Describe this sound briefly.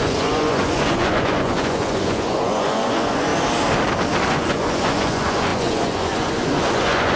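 Engine and road noise of a moving vehicle riding through city traffic, with an engine pitch that rises and falls.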